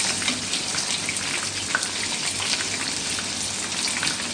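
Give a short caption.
Chicken tenders frying in hot oil: a steady sizzle dotted with many small irregular pops and crackles.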